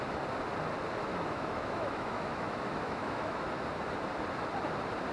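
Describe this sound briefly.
Steady rush of a tall waterfall pouring into its plunge pool.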